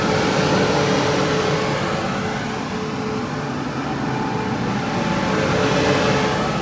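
Taiwan Railways E1000 push-pull Tze-Chiang express pulling out of an underground platform: the electric power car and coaches run past with steady rolling noise and a humming tone that swells near the start and again about six seconds in, echoing off the enclosed station.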